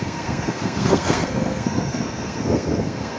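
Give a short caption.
Passenger railway coaches rolling past.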